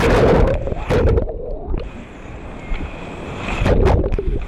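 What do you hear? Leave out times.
Whitewater rapids rushing and splashing close to the microphone at river level.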